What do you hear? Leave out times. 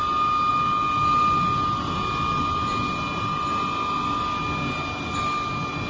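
Electric stacker's hydraulic pump motor running with a steady high whine as the stacker jacks itself up to the truck bed.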